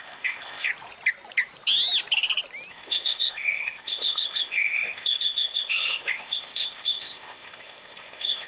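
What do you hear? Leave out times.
Small songbirds singing in quick, closely packed runs of harsh chirps, trills and rapid repeated notes.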